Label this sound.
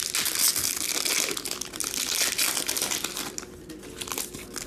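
foil wrapper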